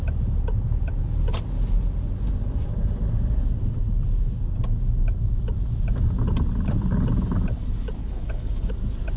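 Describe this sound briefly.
Car being driven, with a steady low engine and road rumble heard from inside the cabin and scattered faint clicks over it.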